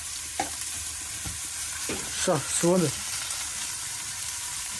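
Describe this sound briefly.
Fish pieces frying in a clay pot over a wood fire, sizzling steadily.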